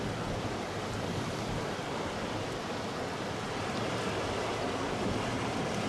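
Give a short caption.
Steady wash of sea surf against a rocky shore, with wind noise on the microphone.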